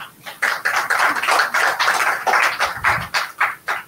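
A few people clapping lightly and unevenly, a quiet patter of hand claps that starts under a second in and dies away near the end.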